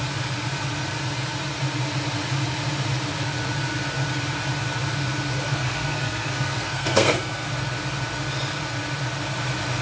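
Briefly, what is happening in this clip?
Steady low hum of a running kitchen appliance.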